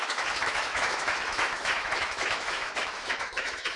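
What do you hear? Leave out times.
An audience applauding, many hands clapping at once.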